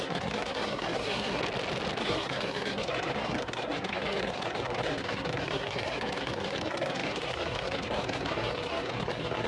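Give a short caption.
Loud, steady rush of wind buffeting the microphone as it moves at speed.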